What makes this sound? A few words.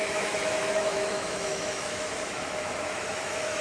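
train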